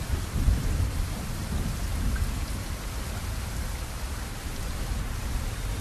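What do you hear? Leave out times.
Steady rainfall with thunder rolling under it.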